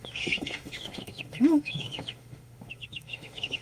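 Young chicks, two to three weeks old, peeping: many short, high, falling peeps in quick succession from several birds at once. A brief low sound, the loudest moment, comes a little before the middle.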